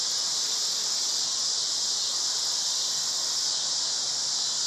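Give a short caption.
A dense chorus of insects singing in a steady, high drone.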